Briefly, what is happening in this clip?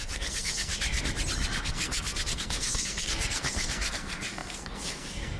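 Hands rubbing and scratching bare skin close to the microphone. Slower sweeping strokes come first.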